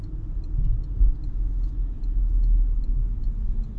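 Low, steady rumble of a car's engine and tyres heard inside the cabin while driving along a city street. Faint ticking, about two or three a second, from the right turn indicator.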